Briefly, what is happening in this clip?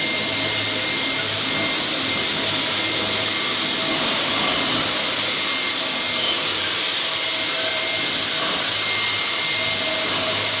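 Linax K-30ENV concrete floor grinder running steadily, its grinding head abrading the concrete, together with the rush of its dust collector drawing through the hose. A constant, even noise with a thin steady high whine over a low hum.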